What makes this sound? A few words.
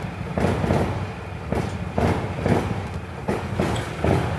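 go-kart engine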